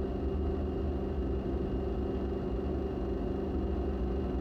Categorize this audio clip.
Sound effects > Objects / House appliances